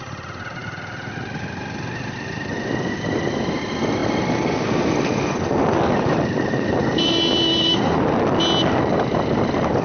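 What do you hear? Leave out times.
A motor vehicle's engine running and climbing in pitch as it speeds up along the street, growing louder.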